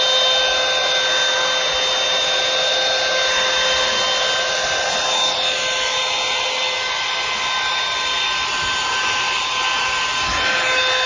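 Bed Head One-Step hot air brush (dryer-volumizer) running steadily on its cool setting: a constant rush of air with a steady motor whine.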